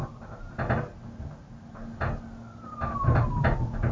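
Gondola cabin's grip and carriage rolling over the sheave wheels of a lift tower: a run of clunks and rattles, bunched together about three seconds in, with a thin squeal falling in pitch through the second half and a steady low hum underneath.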